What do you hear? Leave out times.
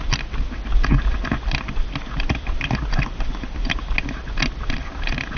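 Thule jogging stroller rattling and its wheels rolling over a paved path as it is pushed at a run, with dense irregular clicks and knocks and occasional low thumps throughout.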